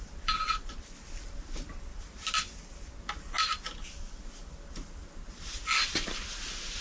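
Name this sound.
hand tools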